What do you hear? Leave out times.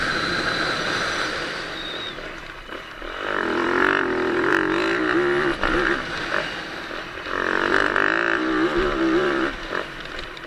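Yamaha YZ450F's single-cylinder four-stroke engine revving hard and easing off again and again as the motocross bike is ridden, its pitch climbing and falling with the throttle.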